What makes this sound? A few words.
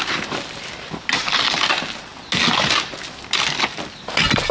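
impacts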